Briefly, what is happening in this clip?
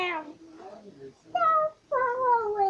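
A child's voice making wordless, drawn-out sung notes, about five of them, most falling in pitch, with the last one the longest.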